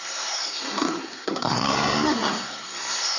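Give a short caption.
Electric drill boring small holes into a wooden nest box.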